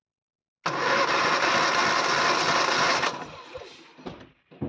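Morris Minor A-series engine cranked over on its starter motor with the spark plugs out, for a wet compression test on cylinder four. It runs for about two and a half seconds and then stops abruptly. A few faint knocks follow.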